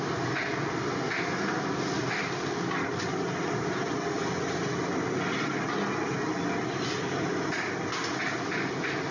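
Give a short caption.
A large kitchen knife chopping blocks of paneer into cubes on a wooden cutting board: irregular knocks of the blade on the board.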